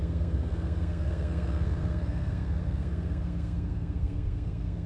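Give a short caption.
Truck engine running steadily with a low, even hum.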